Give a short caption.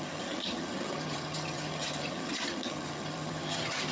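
Game cards and punched cardboard tokens handled and set down on a cutting mat.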